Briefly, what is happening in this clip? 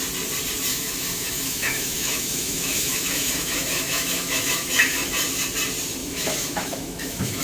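Kitchen clatter.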